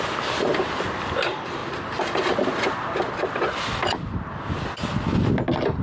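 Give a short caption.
Steel jack drive bar and wrench clinking and rattling as they are handled and fitted to the minivan's spare-tire hoist.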